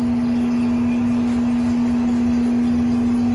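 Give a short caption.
Steady, single-pitched electrical hum.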